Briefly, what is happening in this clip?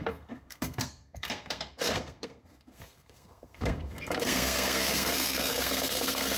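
A wrench clicking and clinking on metal as a strut top nut is worked through an access hole.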